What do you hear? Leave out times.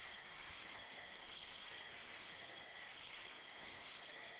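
A loud, steady high-pitched whine over hiss, unchanging throughout.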